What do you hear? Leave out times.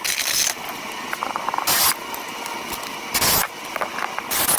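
Cordless drill driving screws into plywood and wood framing in many short, irregular bursts, with scrapes and clatter in between.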